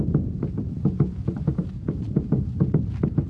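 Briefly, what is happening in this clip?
A child's footsteps on dry dirt and gravel: a quick, irregular run of crunching steps over a steady low rumble.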